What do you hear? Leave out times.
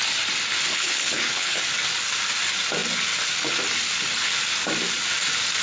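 Pork trotters sizzling steadily in hot oil in a wok while a wooden spatula stirs and tosses them round the pan.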